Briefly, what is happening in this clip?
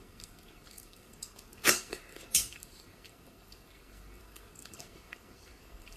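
A metal spoon and fork clinking against ceramic plates and bowls: scattered sharp clinks.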